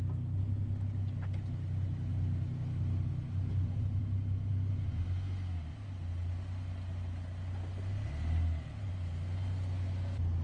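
Ford FG Falcon sedan's engine running with a deep, steady low rumble as the car rolls up at low speed and comes to a stop, swelling briefly a little before the end.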